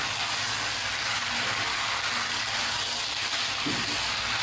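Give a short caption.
Chicken and bell pepper strips sizzling in a non-stick wok while a spatula stirs them.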